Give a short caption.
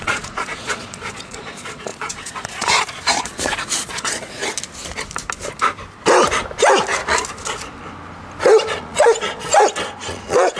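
Golden retriever panting rapidly.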